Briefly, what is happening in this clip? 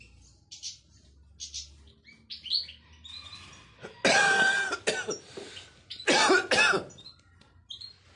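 European goldfinches in an aviary twittering in short, high chirps.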